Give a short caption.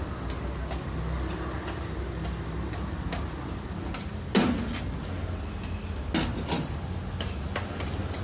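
Long metal spatula clanking and scraping against a steel karahi while chicken in its gravy is stirred, with a handful of sharp metal knocks.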